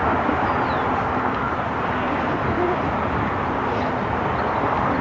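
Steady outdoor background noise with no distinct event, and a faint short falling chirp about a second in.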